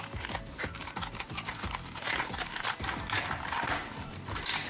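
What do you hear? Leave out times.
The hard plastic body of a toy RC excavator being handled and turned over at its battery compartment: irregular clicks, taps and knocks of plastic on plastic.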